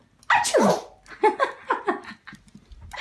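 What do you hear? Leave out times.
Dogs, a Pomeranian among them, sneezing repeatedly: a string of short, sharp sneezes.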